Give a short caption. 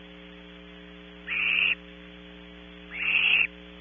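Barn owl owlet giving repeated raspy hissing calls, the begging "snore" of a nestling.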